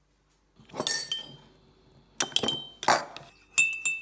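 Kitchen crockery clinking: a ceramic mug and other dishes are set down and knocked together on a stone benchtop. There are about five sharp clinks with a short ring, starting about a second in.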